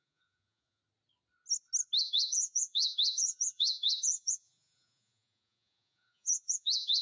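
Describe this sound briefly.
Cinereous tit (gelatik batu) singing.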